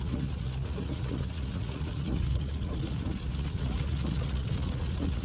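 Heavy rain falling on a car's windshield and body while it drives, heard from inside the cabin over a steady low rumble of road and engine noise.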